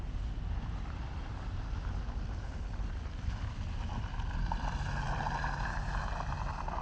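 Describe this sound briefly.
Wind rumbling on the microphone outdoors.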